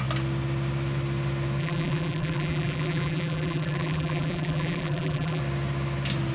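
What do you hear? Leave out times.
Case 580 Super K backhoe loader's four-cylinder turbo diesel running steadily as the machine is driven, its note shifting slightly a couple of times.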